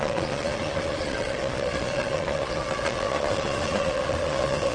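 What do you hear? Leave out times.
BNSF freight train rolling past, its wheels clacking in a regular rhythm over the rail joints, with a steady tone running underneath.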